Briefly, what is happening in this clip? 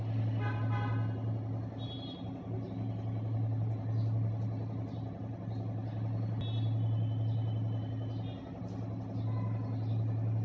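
A steady low mechanical hum.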